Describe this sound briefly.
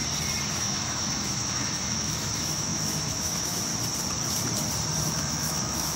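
Crickets trilling in a steady, high-pitched chorus over low background noise.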